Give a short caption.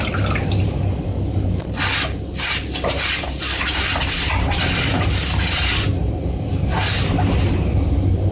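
A damp sponge rubbed over ceramic wall tiles and their grout joints in repeated wiping strokes, with short pauses between them, cleaning excess grout off the tile faces.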